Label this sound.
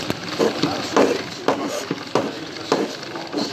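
footsteps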